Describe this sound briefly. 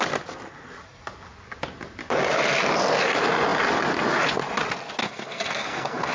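Skateboard wheels rolling on concrete, broken by many sharp clacks of the board's tail popping and landing.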